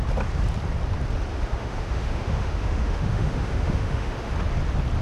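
Wind buffeting the microphone, a heavy low rumble, over the steady rush of fast, riffled river water around a canoe.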